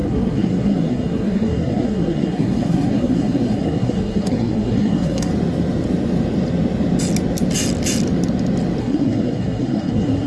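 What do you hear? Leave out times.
Steady low droning noise, like a running fan or motor.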